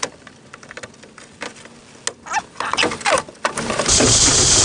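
Plastic aftermarket taillight housing being pressed and worked into a VW Vanagon's rear light opening: after about two seconds of quiet, a few clicks, scrapes and short squeaks of plastic against the body. A steady hiss begins about four seconds in.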